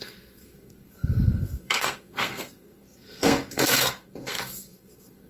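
Hard plastic GraviTrax bridge pieces being handled and snapped together by hand: a dull low knock about a second in, then a handful of sharp plastic clicks, the loudest a pair about three and a half seconds in.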